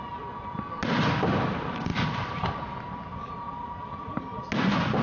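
Aerial fireworks shells bursting: a loud bang about a second in, several smaller bangs after it, and another loud burst near the end. Each bang is followed by a short low rumble.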